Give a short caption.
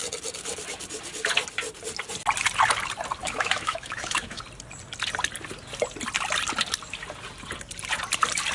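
Water splashing and sloshing in a metal basin as a large river fish is washed and scrubbed by hand, with water trickling and dripping back into the basin as the fish is lifted.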